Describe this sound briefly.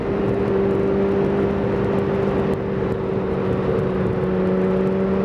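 Kawasaki ZZR600's inline-four engine under way on the road.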